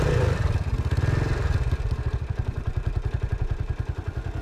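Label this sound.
motorcycle engine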